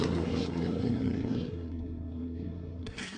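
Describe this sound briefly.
Sand rail (militarized dune buggy) engine receding down a dirt road just after a fast pass-by, its pitch already dropped.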